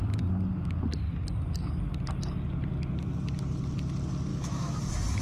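1990s Ford full-size pickup's engine working hard under throttle as the truck spins its tyres through a mud hole, steady and loud, with scattered sharp ticks throughout.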